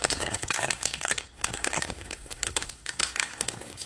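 Trading card pack's plastic wrapper crinkling and tearing as it is ripped open by hand, a fast, irregular run of crackles.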